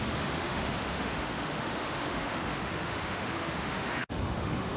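Steady hiss of waves breaking and washing up a sandy beach. A little over four seconds in, the sound cuts out for an instant and comes back duller.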